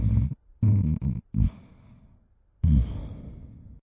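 A man snoring: one snore ends about half a second in, a second comes about a second in with a short catch after it, and a third starts near the end and trails off.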